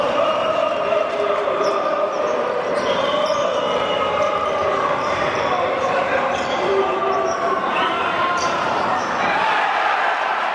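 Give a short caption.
Large group of basketball ultras chanting in unison in a reverberant indoor arena.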